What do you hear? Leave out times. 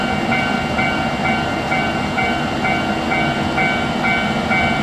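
Level-crossing warning bell ringing in a steady, evenly pulsed ding-ding while an 8500 series electric train stands on the crossing.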